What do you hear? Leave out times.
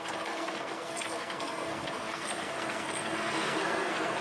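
Motorised charcoal rotisserie running: a steady mechanical hum from the drive that turns the chain-linked spits, with faint regular ticking.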